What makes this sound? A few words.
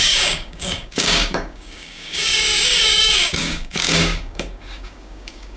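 impact driver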